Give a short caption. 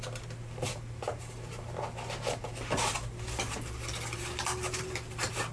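Trading cards and their plastic holders being gathered and sorted on a table: scattered small clicks, taps and rustles.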